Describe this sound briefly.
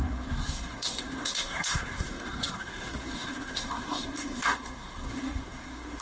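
Spoon and dishes clinking several times during eating, in sharp separate clicks.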